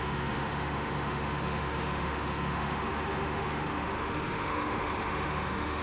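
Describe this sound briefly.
Truck engine running steadily while the truck is stuck in deep mud.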